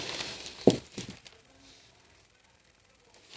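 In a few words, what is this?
plastic packaging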